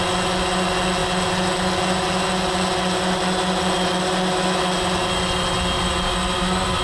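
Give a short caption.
DJI quadcopter's electric motors and propellers whining steadily at close range, heard from the camera carried on the drone in flight.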